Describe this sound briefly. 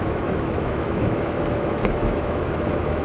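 Steady cabin noise of a car driving on a wet road: a low engine and road hum with tyres running on wet pavement, unbroken throughout.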